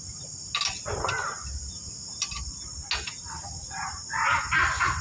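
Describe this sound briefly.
Steady high insect chirring throughout, with scattered light metallic clicks and taps from hand tools on an engine's open valve train.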